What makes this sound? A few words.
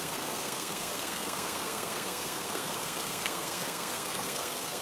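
rain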